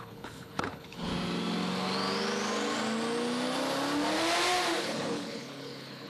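Twin-turbocharged C8 Corvette's V8 pulling up through the revs, its pitch climbing steadily for about three and a half seconds with a rising turbo whine above it, then falling away as it comes off. A sharp click about half a second in comes before the engine sound.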